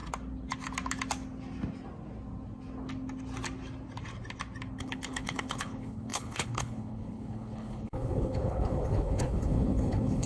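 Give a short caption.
Quick clusters of light plastic clicks as the thumbstick caps and buttons of a small toy drone remote controller are pressed and worked.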